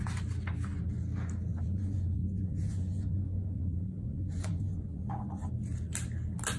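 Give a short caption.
Printer-paper pattern sheets being slid, handled and pressed flat by hand on a cutting mat.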